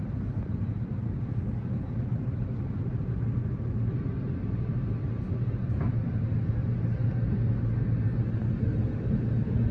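Steady low hum of an Airbus A320neo cabin on the ground, the air-conditioning and ventilation running in the boarding cabin.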